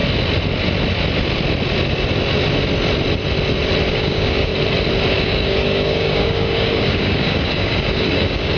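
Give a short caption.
Ducati V-twin sportbike riding at steady speed.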